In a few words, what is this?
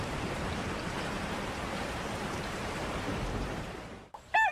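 rain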